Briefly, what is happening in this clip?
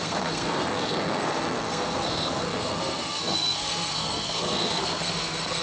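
Multirotor octocopter's electric motors and propellers buzzing in flight, their pitch wavering up and down as the throttle changes.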